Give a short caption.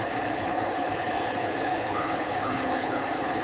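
Ladle spreading dosa batter in circles on a hot griddle: a steady sizzling hiss with the scraping rub of the ladle over the pan.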